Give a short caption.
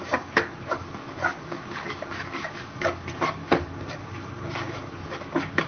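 Metal spatula scraping and knocking against a nonstick pan while stirring ground spices into fried onions.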